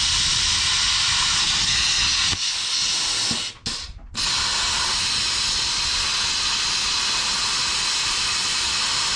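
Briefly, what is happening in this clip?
Hypertherm handheld plasma cutter slicing through the steel trailer tongue: a steady, loud hiss of arc and air.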